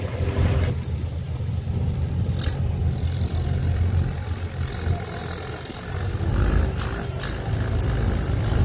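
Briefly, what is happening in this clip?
Antique farm tractor engine running steadily.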